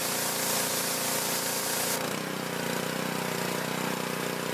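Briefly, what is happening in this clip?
Honda GCV160 single-cylinder engine running a pressure washer's pump, with the hiss of high-pressure water spraying from the wand.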